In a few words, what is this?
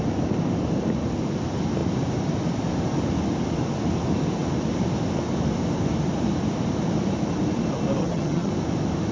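rushing water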